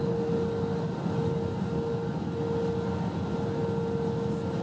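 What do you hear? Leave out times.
Cabin noise inside an Airbus A321 on its landing approach with flaps extended: a steady rush of airflow and engine drone, with a steady hum-like tone running through it that drops out briefly a few times.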